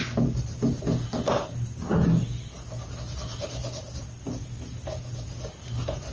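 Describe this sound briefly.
Paintbrush dry-brushing paint onto a mask, the bristles scratching over the surface in short repeated strokes.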